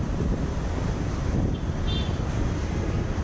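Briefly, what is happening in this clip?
Steady road traffic and wind rumbling on the microphone of a camera moving along a road: an even, low, unbroken rumble.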